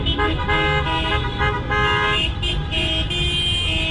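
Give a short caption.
Many car horns honking at once: long, overlapping blasts of different pitches that start and stop throughout, over the low rumble of idling engines.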